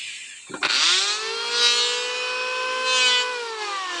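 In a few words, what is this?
electric planer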